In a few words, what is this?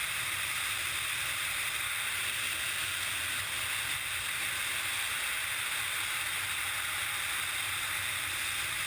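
wind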